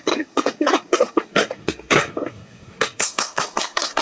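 Tap shoes striking a small wooden tap board: a run of sharp taps, uneven at first, then an even quick series of about six taps a second from about three seconds in.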